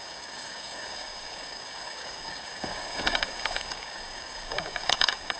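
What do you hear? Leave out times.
Whitewater rushing faintly as a kayak runs a rapid.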